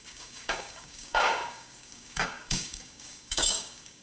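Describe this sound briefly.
Chef's knife striking a garlic clove on a wooden cutting board as the clove is smashed and prepared.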